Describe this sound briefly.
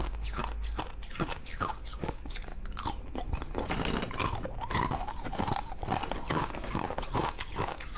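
Hard ice cubes being bitten and chewed close to a clip-on microphone: a dense, unbroken stream of sharp crunches and cracks.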